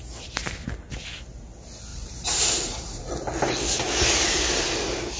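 Plastic padded mailer being worked open by hand: faint taps, then a hissy, scratchy rubbing and tearing of the plastic that starts about two seconds in and swells again a little later.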